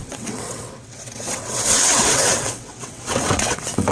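Plastic VHS clamshell case handled and opened: a scraping rustle that peaks about two seconds in, then a few sharp clicks near the end.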